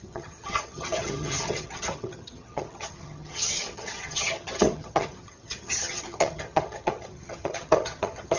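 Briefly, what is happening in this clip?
A utensil stirring a thick flour batter in a bowl, clinking and scraping against the bowl many times in an irregular rhythm.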